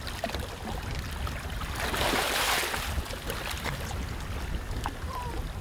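Wind buffeting the microphone as a low, gusty rumble over water noise around a small boat, with a brief rush of noise about two seconds in.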